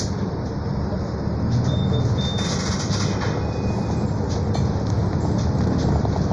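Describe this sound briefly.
Mercedes-Benz O-500 U city bus under way, its engine and road noise heard from inside near the front, with scattered clicks and rattles.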